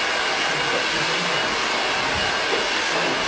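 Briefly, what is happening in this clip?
Handheld hair dryer running steadily: a constant rush of air with a faint high whine from its fan motor.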